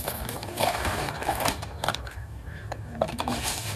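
Close rustling and crinkling with a few light clicks: hands and a sleeve handling small things right next to the microphone.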